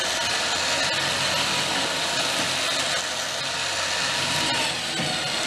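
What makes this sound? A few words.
winch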